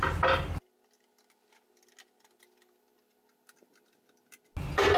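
Screwdriver prying at the stuck lid of an old decking-oil tin, sealed for years: a sharp metal click about half a second in and a loud ringing metal clink near the end. In between, the sound drops out to silence.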